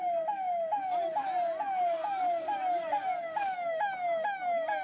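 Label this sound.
siren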